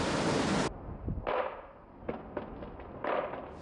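Wind rushing on the microphone, cut off abruptly about a second in. A few sharp knocks and small clicks follow, the loudest about one and a half seconds in and another near the end.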